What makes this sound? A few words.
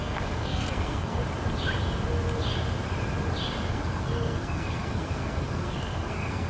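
songbird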